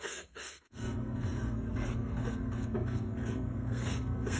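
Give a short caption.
Horsehair brush stroked quickly back and forth over a leather handbag.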